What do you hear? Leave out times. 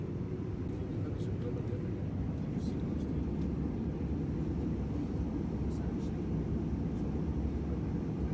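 Steady low drone of a jet airliner's cabin in flight, engine and airflow noise holding an even level throughout.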